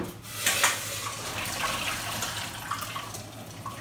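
Boiling water and blanched broccoli poured from a pot into a steel colander in the sink: water rushing and splashing down the drain, with metal clanks near the start and about a second in, the splashing fading away.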